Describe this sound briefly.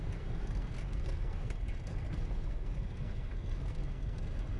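A vehicle driving, with a steady low engine and road rumble and no change in pace.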